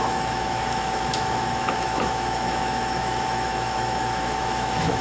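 A large knife cutting through a stack of corn tortillas on a wooden board, giving a few light knocks. Under it runs a steady hum with a constant high whine.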